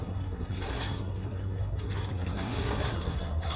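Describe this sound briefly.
Pickup truck driving up a rough dirt road, heard from the open bed. There is a steady low rumble, and the bed and ladder rack rattle and knock over the bumps.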